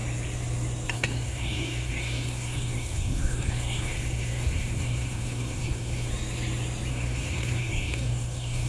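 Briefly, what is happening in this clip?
Metal spoon clinking against a ceramic bowl.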